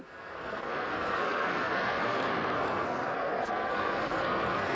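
Wind rushing over the microphone of a camera carried on an unpowered dynamic soaring glider in fast flight. It builds up over about the first second, then holds loud and even.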